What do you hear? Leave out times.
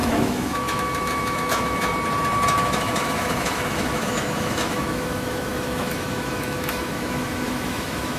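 Hydraulic cardboard baler running: a steady hum from its power unit with several held tones.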